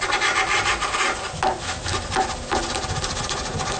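Freshly sharpened chisel paring the end grain of a wooden block: a series of faint, short scraping strokes.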